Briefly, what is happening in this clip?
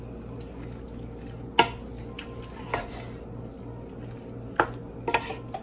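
Wooden spoon stirring chicken and vegetables in a square copper-coloured pan, giving scattered knocks and scrapes against the pan, over a steady hum.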